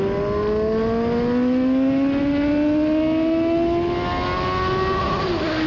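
Suzuki GSX-S750's inline-four engine pulling hard under acceleration, its pitch climbing steadily for about five seconds, then dipping briefly as the rider shifts up near the end. Wind noise on the microphone runs underneath.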